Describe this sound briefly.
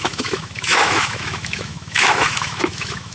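Water bailed from a muddy pool with a plastic basin.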